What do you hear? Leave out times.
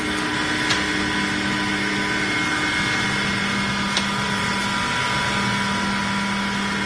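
Wide-belt sanding machine running steadily as stainless steel fence panels feed through it.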